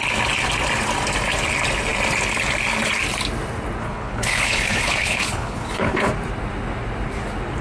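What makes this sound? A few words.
cooking pot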